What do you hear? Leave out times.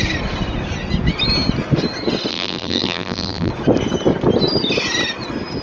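A flock of gulls calling, many short overlapping cries one after another, over a steady low rush of wind and water.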